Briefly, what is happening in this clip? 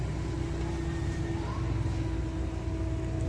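Steady low rumble of a running engine.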